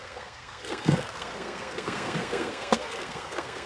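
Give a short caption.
Moving water splashing and gurgling, with irregular small splashes and plops over a steady watery rush.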